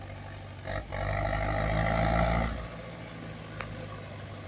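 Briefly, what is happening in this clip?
Zetor Super 50 tractor's diesel engine running steadily as the tractor drives toward the microphone, growing louder as it nears.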